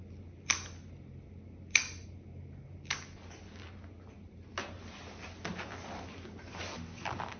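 Millers Forge nail clippers snipping through a Shih Tzu's overgrown toenails: four sharp clips about a second apart, then fainter scattered ticks and rustles.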